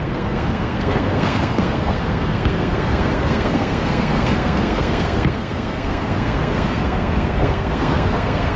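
Class 3/4 whitewater rapids rushing steadily around a whitewater kayak, with splashes from the bow and paddle and a few sharp knocks, the strongest about five seconds in.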